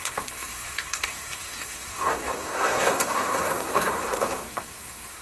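Two eggs slowly frying in a nonstick pan greased with vegetable-oil spray: scattered pops and crackles of spitting fat, with a longer scraping rustle in the middle as the pan is jiggled on the gas stove's grate.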